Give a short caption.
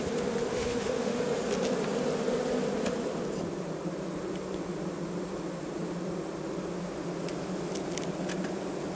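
Honeybees buzzing steadily at an open hive.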